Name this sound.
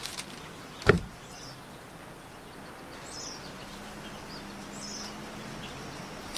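hair dryer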